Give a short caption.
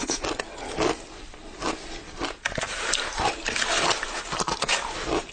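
Crushed ice crunching continuously with many sharp crackles, both as it is chewed and as a metal spoon scrapes and stirs through it in a glass bowl.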